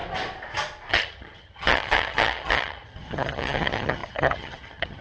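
Quick, irregular footsteps and gear clatter of a player running, a few knocks a second.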